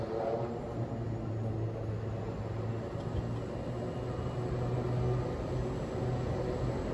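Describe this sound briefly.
Single-engine propeller aircraft heard from the cockpit, its engine and propeller giving a steady drone with rushing noise as it rolls along the runway.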